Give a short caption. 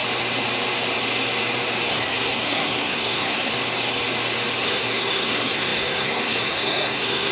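Vacuum cleaner running steadily, its hose nozzle sucking at a long-haired cat's fur: an even airy rush with a faint constant hum underneath.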